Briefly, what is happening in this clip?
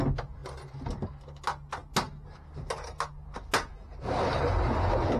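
Hard plastic Ridgid press-tool cases being handled: a lid shut, latches clicking and the cases knocking as they are set down, in a string of sharp clicks and knocks.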